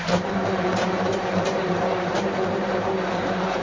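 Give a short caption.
Electric hand blender running steadily, its blade puréeing carrot and coriander soup in a stainless steel pot, with a few sharp clicks along the way.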